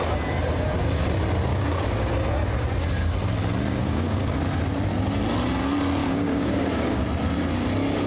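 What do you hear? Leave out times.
A pack of dirt late model race cars with GM 602 crate V8 engines running around the track at pace speed. The engines make a steady drone whose pitch rises and falls as the cars pass.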